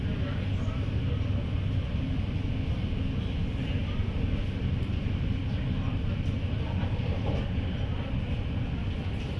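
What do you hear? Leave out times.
Interior running noise of a moving MTR train: a steady low rumble of the wheels and running gear on the track, with a constant hiss above it.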